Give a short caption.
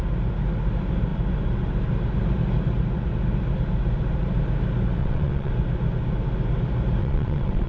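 A large vehicle carrier's diesel engine running steadily as the ship manoeuvres into port: a low, even rumble with a constant hum that does not change.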